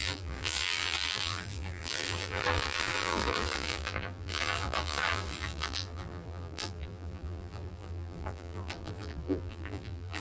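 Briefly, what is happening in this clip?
A large sheet of origami paper rustling and crinkling as hands fold it, lift and turn it over, and press the creases flat against a cutting mat.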